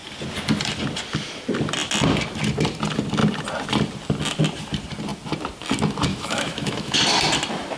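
Scattered plastic clicks, taps and rustling of hands handling a thermostat and its wires at a wall electrical box, with a sharper knock about two seconds in.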